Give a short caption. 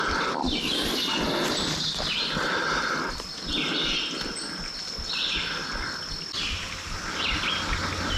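Footsteps crunching and rustling through dry leaf litter and brush at a walking pace, in short irregular crackles. A thin steady high tone comes and goes in the background.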